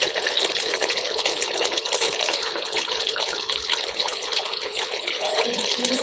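Thick chicken gravy simmering in a metal pot on the stove: a steady hiss with many small crackling pops as bubbles break on the surface.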